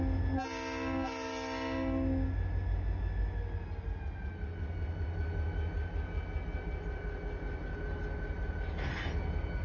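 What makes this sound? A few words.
diesel locomotive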